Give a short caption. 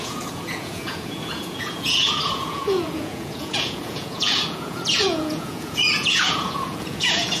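High-pitched animal chirps and squeaks coming in quick runs.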